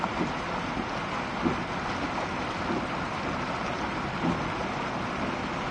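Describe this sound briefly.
Steady storm noise of wind and rain, with a few short knocks.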